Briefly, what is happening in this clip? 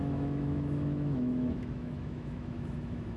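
2018 BMW F80 M3's twin-turbo inline-six, stage 2 tuned, heard from inside the cabin accelerating with rising pitch.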